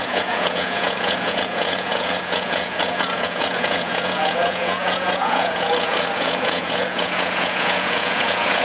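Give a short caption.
Turbocharged pulling tractor engine running steadily.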